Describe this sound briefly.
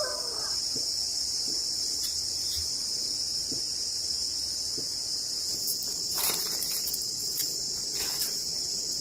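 Steady, high-pitched insect chorus, faint.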